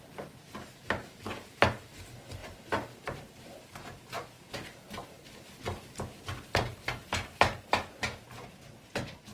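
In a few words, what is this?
frying pan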